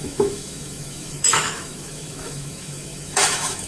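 Kitchen bowls and a wok knocking and clinking on a countertop and stove as they are handled. There are two light knocks at the start, then a sharper clink about one and a half seconds in and another near the end.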